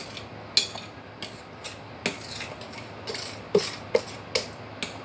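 Wooden spoon stirring a thick mashed-pumpkin mixture in a glass bowl, ticking and knocking against the glass in light, irregular clicks. A few louder knocks come in the second half.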